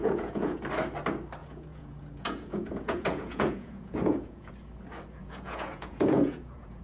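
Clicks and knocks of a GE Simon XT alarm panel's plastic housing and parts being handled and set down on a table, with a louder thud about six seconds in.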